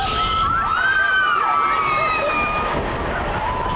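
Riders screaming on a swinging pirate-ship ride: several long, held and gliding shrieks that rise and fall, over a steady low rumble.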